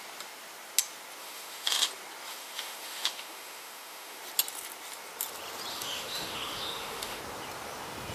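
A handful of small, sharp metallic clicks and scratches as a steel point picks rust out of the pits in a clamped dagger blade, with a little cluster of them about two seconds in. After about five seconds they give way to a soft, steady background with a few faint high chirps.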